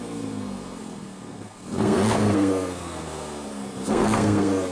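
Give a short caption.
A Chevrolet Sonic's 1.8-litre four-cylinder engine with the muffler removed, idling through the open exhaust and revved in about six short blips. Each blip rises in pitch and falls back to idle.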